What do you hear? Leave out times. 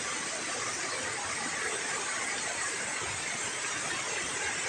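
Steady rush of river water falling over a concrete weir.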